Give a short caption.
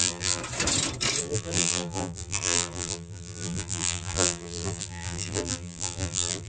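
Irregular scraping and rubbing as a long defrost heater element is worked out from behind a commercial freezer's evaporator, dragging against sheet metal and foil. A steady low hum runs underneath.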